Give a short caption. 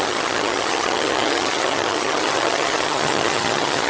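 River whitewater churning through a standing wave and hole: a steady, even rush of water.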